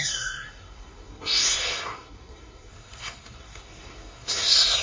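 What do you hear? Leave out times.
Young kittens meowing: about six high-pitched mews, each sliding down in pitch.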